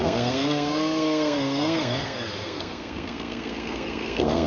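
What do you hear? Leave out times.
Two-stroke gasoline chainsaw cutting through an oak log.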